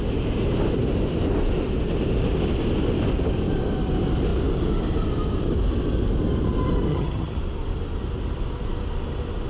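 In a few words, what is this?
wind noise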